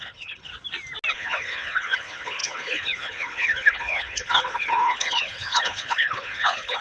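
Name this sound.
chicken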